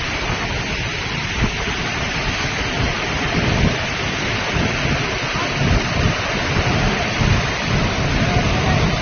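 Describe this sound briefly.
Floodwater pouring through a dam's open spillway gates and churning over rocks below: a loud, steady rush of water with a deep, uneven rumble underneath.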